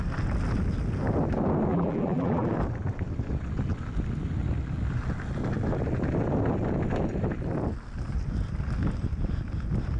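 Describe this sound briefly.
Wind rushing over the microphone with mountain bike tyres rumbling and rattling over a dirt and gravel trail at speed.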